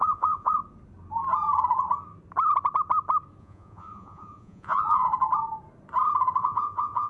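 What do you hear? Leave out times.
Zebra dove (perkutut) cooing.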